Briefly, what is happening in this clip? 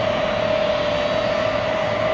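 Aircraft engines running steadily: a constant rush with one steady high whine held throughout.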